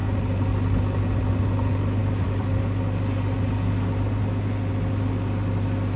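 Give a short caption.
JCB 3DX backhoe loader's diesel engine running steadily as the backhoe arm works, with a few sharp knocks.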